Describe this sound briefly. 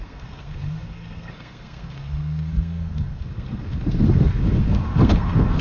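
Wind buffeting the camera microphone in gusts, rising and falling, with a few short knocks and clicks.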